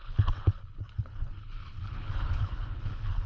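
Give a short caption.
Wind buffeting the microphone of a skier's camera at speed, with skis scraping over packed snow.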